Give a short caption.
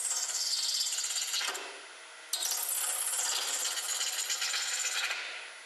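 Wood lathe running steadily while a carbide cutter hollows a spinning walnut bowl blank.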